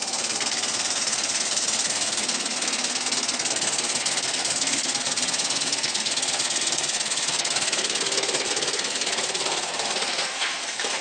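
Drum wood chipper chipping wood: a loud, dense, rapid rattling clatter that comes in abruptly and holds steady, with a few sharper knocks near the end.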